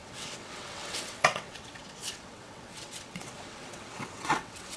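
A brayer rolled through oil-based ink on a palette, with a few light knocks and clatter as it is handled; the sharpest knock comes about one and a half seconds in.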